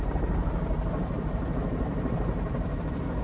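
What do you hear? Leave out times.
Helicopter running steadily as heard from inside its open cabin, a low rapid rotor beat under a broad rushing of engine and wind, while it descends and hovers over the pad to land.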